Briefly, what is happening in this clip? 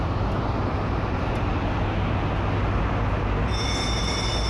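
Steady rain falling and running off, a constant hiss.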